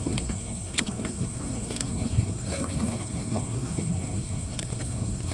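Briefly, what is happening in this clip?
A group of white rats scuffling and gnawing in a wooden box: faint, irregular sharp clicks and scratches over a steady high hiss.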